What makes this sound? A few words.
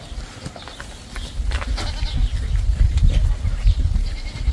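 goat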